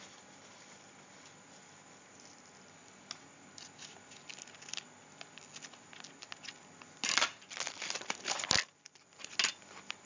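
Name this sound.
handling noise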